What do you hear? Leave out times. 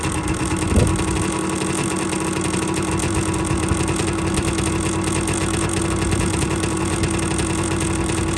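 A 1986 Yamaha Tri-Z's two-stroke single-cylinder engine is kick-started.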